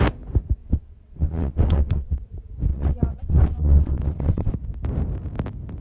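Handling noise on a handheld phone's microphone: irregular low thumps and rumbles, with a couple of sharp clicks about two seconds in.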